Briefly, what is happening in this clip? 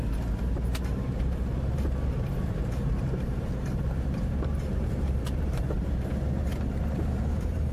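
Cabin noise inside an Isuzu Trooper 4x4 driving along a rough grassy track: a loud, steady low engine and tyre rumble with scattered sharp knocks as it bumps over the ground.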